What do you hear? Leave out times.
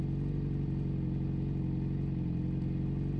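Suzuki GSX-R750 inline-four engine idling steadily, heard close up from the tail of the bike, with no revving.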